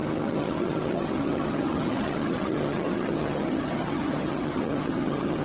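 Historic HTM PCC tram running past on curved track: a steady noise of wheels on the rails.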